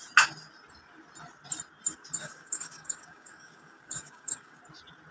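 Irregular soft wet squelches and clicks of a hand rubbing ginger-garlic paste into raw chicken pieces in a steel plate, the loudest about half a second in, with a short lull a little past the middle.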